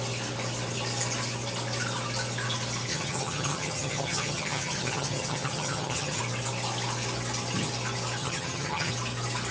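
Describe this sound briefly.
Aquarium equipment running: water trickling and splashing steadily over a constant low hum, with a few faint ticks scattered through.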